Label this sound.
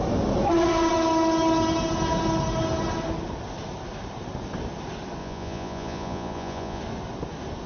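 train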